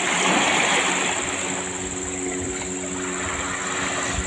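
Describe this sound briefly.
Small waves washing onto a sandy beach.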